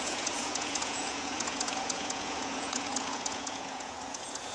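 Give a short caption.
Large-scale garden railway freight cars rolling past on outdoor track: a steady rolling noise with many quick, irregular clicks from the wheels over the rail joints.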